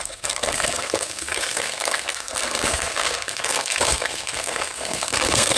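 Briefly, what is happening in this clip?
Plastic bubble-wrap packaging crinkling and rustling as it is pulled open and unwrapped by hand, with irregular sharp crackles.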